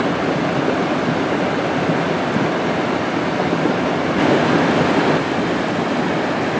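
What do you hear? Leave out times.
Loud, steady rush of whitewater from a mountain stream and river rapids.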